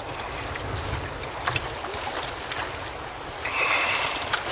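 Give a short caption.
Small outboard-powered open boat underway: a steady rush of wind and water noise with no clear engine note, rising in a few louder gusts of hiss.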